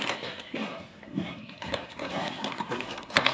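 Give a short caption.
Plastic toy pots, lids and cookware clattering and knocking against each other as hands rummage through them in a cardboard box.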